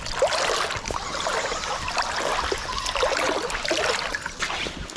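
Spinning reel being cranked and a lure cast out over the river, with small clicks of reel and line handling against light water noise.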